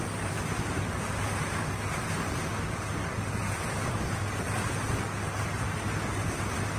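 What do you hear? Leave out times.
Motorboat under way: water rushing past the hull and wind buffeting the microphone.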